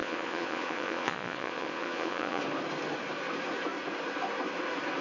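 Horizontal wine press machinery running steadily: a continuous mechanical rattle and hum, with two sharp clicks, about a second in and near the end.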